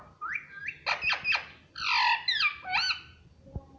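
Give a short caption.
Indian ringneck parakeet calling.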